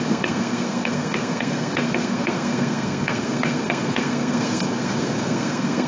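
Black crayon making short, quick strokes on paper: faint, irregular ticks and scratches, about fifteen of them, over a low steady hum.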